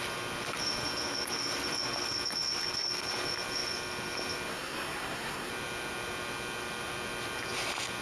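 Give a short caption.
A cat rummaging inside a leather purse: irregular small clicks, taps and rustles as items inside the bag are pushed about.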